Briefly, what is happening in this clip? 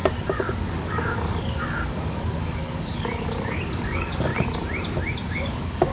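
Birds calling over a steady low engine hum.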